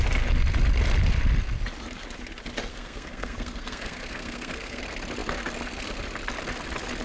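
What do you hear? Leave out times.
Mountain bike riding down a rocky gravel trail: tyres crunching and skittering over stones, with the bike rattling and knocking and a low rumble on the camera.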